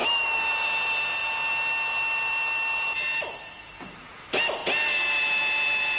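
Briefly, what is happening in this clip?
Power drill drilling holes in an aircraft's aluminium skin.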